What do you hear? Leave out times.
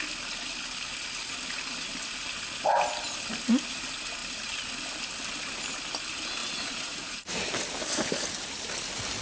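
Domestic cats meowing.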